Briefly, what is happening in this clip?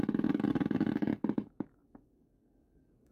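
Emulated Geiger counter clicking from an Arduino Uno driving a small 5-ohm speaker through an amplifier, a rapid crackle of clicks whose rate follows the prop's tilt sensor.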